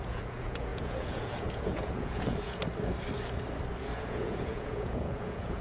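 A fishing boat's motor running with a steady drone, under wind buffeting the microphone, with a few faint clicks as a conventional reel is cranked against a hooked bluefin tuna.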